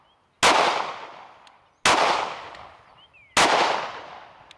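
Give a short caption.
Smith & Wesson Equalizer 9mm pistol fired in slow aimed fire.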